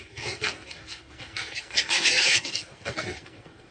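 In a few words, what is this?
fur rubbing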